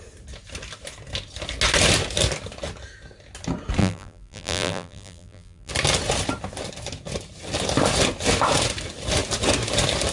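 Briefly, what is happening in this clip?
A clear plastic zip-top bag crinkling and rustling in the hands.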